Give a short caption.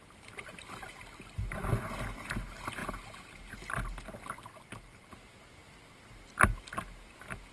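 Kayak paddling: irregular splashes and drips of paddle blades in the river water, coming in clusters.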